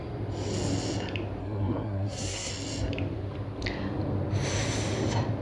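Unvoiced dental fricative 'th' (as in 'thumb') hissed on its own, breath squeezed between the tongue tip and the teeth. It is held three times, each for about a second, with short gaps between.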